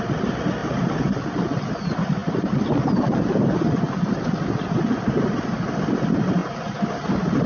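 Car engine idling with an uneven low rumble.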